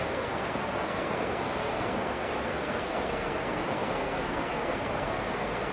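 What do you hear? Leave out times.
Fast mountain creek rushing over rocks: a steady, even water noise with no breaks.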